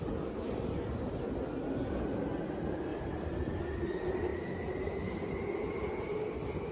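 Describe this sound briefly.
Tokyu 8500 series electric train accelerating away from a subway platform.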